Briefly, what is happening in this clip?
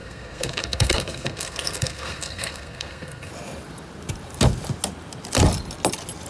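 A bunch of keys jangling and clicking as a key is pushed into the door lock of a 1959 Sprite Ariel caravan and turned.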